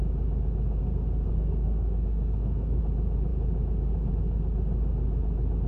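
Isuzu Erga city bus's six-cylinder diesel engine running steadily, heard from inside the passenger cabin.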